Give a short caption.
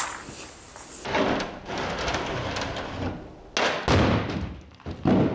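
A 39-pound concrete block dropped about six feet lands on the plastic lid of a Milwaukee Packout rolling toolbox with a loud, heavy impact.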